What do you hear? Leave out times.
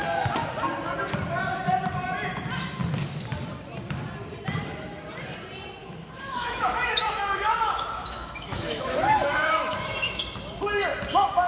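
Live sound of a basketball game in a gym: spectators' voices shouting and calling, with a ball bouncing on the court.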